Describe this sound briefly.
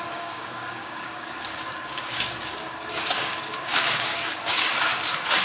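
Polar 115 guillotine paper cutter running with a steady hum, while stacks of paper are handled at its table.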